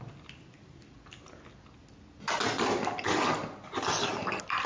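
A man eating noisily close to the microphone: loud, wet slurping and chewing of sauced noodles, starting about two and a half seconds in. Before that there are only a few faint soft clicks.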